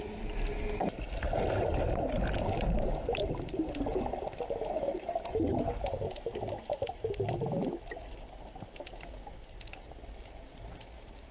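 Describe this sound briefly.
Underwater sound picked up by a submerged camera.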